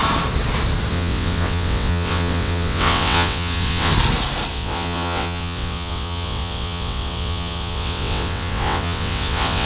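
Fire hose spraying a steady stream of water onto smouldering ground: a constant hiss over a low rumble.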